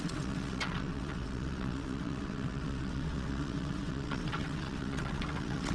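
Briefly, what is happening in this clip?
JCB backhoe loader's diesel engine running steadily as the backhoe arm digs and lifts soil. Sharp metallic clanks from the bucket and arm come a few at a time.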